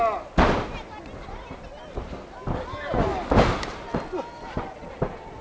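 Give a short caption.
Loud, sharp impacts in a wrestling ring, three in all.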